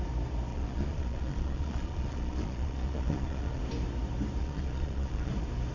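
Steady low background rumble, with a few faint short ticks.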